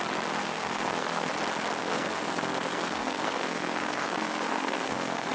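Heavy rain falling steadily, an even hiss that does not let up.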